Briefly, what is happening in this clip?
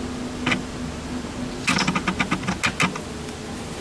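A few short, sharp clicks and taps against quiet room tone.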